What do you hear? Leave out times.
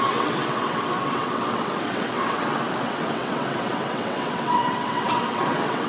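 Steady machinery noise of a car assembly line, with a faint high steady tone that comes and goes.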